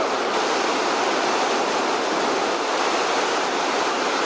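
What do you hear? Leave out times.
Whitewater rapids rushing steadily and loudly, a continuous churning roar of water with only brief small dips in level.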